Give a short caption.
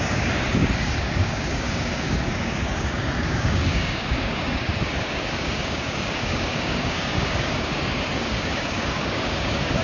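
Steady rush of water spilling over a concrete dam wall and falling down its face.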